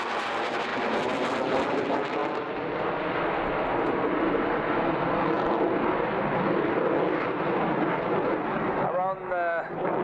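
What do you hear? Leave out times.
Dassault Rafale's twin M88 turbofan engines heard from the ground as the fighter flies display manoeuvres overhead: a loud, continuous jet noise whose pitch sweeps up and down as the aircraft moves.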